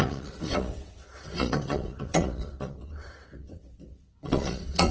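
Irregular knocks and clunks of steel leaf-spring hanger brackets being handled, over a low rumble.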